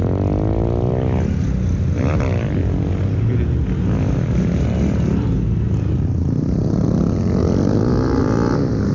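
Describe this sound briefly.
Motorcycle engine running steadily while being ridden.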